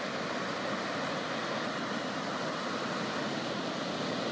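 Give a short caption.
Ocean surf.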